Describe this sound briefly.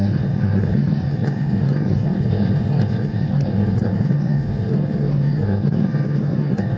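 A steady mechanical hum with a constant low drone.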